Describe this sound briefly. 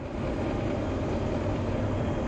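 Steady low rumble of a truck on the move, heard from inside the cab.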